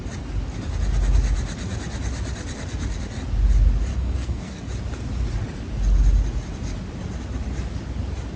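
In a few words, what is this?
pencil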